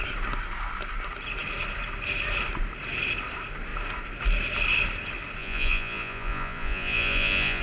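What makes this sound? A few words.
skis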